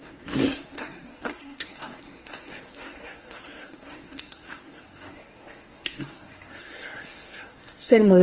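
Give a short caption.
Chewing and slurping of rice noodles, with scattered light clicks of a metal fork and spoon against a glass bowl.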